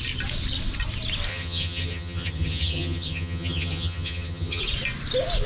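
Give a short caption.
Small birds chirping over and over, with a few lower gliding calls among them and a steady low rumble underneath.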